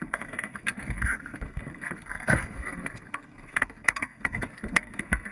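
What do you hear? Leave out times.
Muffled underwater noise picked up by a camera submerged in a crab pot: a steady wash of water sound broken by irregular clicks and knocks.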